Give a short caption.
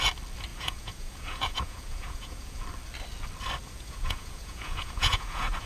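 Footsteps on a wooden boardwalk.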